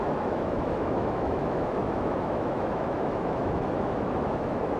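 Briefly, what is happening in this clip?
Steady rushing white noise with no distinct events, swelling slightly and easing off now and then.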